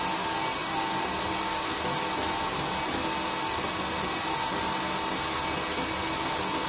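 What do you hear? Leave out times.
Automatic paper blanking and waste-stripping machine running.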